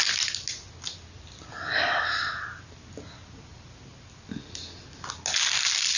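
Gold foil wrapper of a Ferrero Rocher chocolate crinkling as it is peeled open, then a few faint crunches as the chocolate is bitten, and loud foil crinkling again near the end.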